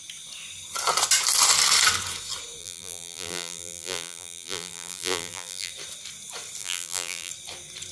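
Crispy flour-coated fried chicken crunching and crackling as it is squeezed and torn apart by hand, loudest for about a second starting a second in, then scattered small crackles.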